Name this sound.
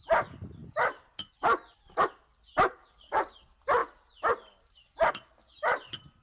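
dog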